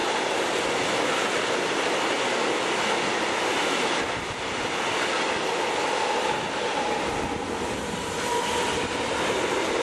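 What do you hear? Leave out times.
Long freight train of tank wagons rolling past close by: a steady rumble and rattle of wheels on rail, with repeated clicks as the wheels cross rail joints.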